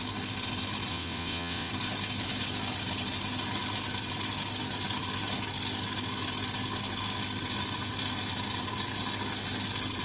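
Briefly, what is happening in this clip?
Aquarium aeration and water running: a steady fizzing hiss of water and air bubbles over a constant low hum.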